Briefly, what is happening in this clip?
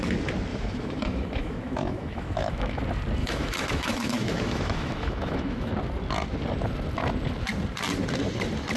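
Fireworks display: aerial shells bursting with repeated sharp bangs and crackles, coming in clusters of rapid reports throughout.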